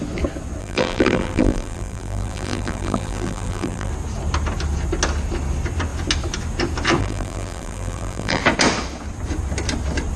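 A socket wrench on a long extension working the 10 mm mounting bolts of a car headlight: scattered, irregular clicks and knocks of metal and plastic, the sharpest a cluster about eight seconds in, over a steady low hum.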